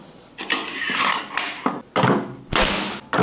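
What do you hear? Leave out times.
Pneumatic brad nailer: a few light clicks as a strip of brads goes into the magazine.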